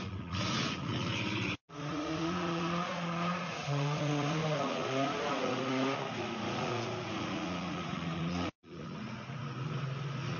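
Off-road 4x4's engine revving hard, its pitch rising and falling over and over as it pulls through mud and brush. The sound cuts out abruptly twice.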